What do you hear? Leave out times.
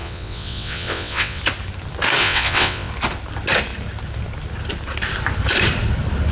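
Folding camp chair being set up: scattered clicks, knocks and rustles from its metal frame and fabric.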